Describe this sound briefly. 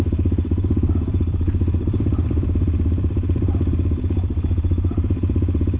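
Motorcycle engine running at a steady speed with an even, rapid pulse.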